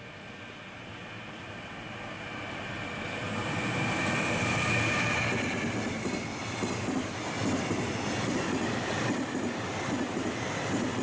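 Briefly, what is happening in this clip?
JR Freight EF210 electric locomotive and its container freight train passing close by.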